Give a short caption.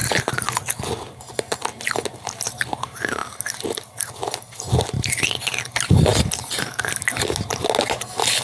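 Close-miked crunching and chewing of pieces of baked clay pot: irregular sharp cracks as the pieces are bitten, with chewing between them.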